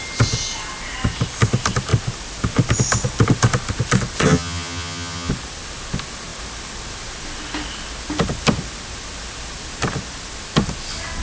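Computer keyboard typing: a quick run of keystrokes for about three seconds, then a few scattered key presses or clicks later on.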